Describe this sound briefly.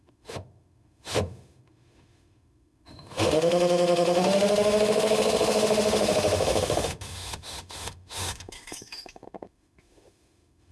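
Cordless drill drilling out the rivet that holds a refrigerator grill clip to the metal frame: after a couple of short knocks.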